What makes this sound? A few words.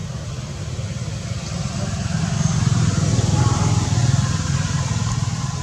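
engine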